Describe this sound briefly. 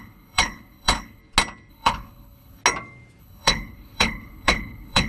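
Small sledge hammer striking steel, pounding a rusted-in wheel hub and bearing assembly out of a Ford Super Duty steering knuckle.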